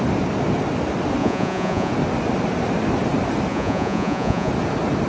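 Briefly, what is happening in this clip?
Rushing floodwater from a river over its banks: a steady, even wash of fast muddy water flowing across a flooded road.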